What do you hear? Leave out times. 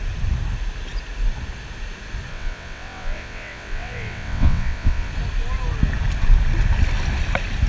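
Water sloshing against the bow of an inflatable raft on a moving river, under a low rumble of wind on the microphone.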